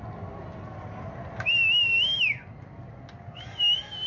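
Two loud, high whistles. Each holds a steady pitch with a slight wobble for about a second and then slides down at the end. The first starts about one and a half seconds in; the second begins near the end.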